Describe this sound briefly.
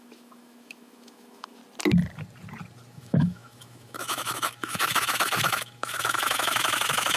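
Stiff brush scrubbing caked dirt off the plastic impeller of a Stihl SH86C shredder vac, in three spells of quick back-and-forth strokes. Two knocks come just before the scrubbing starts.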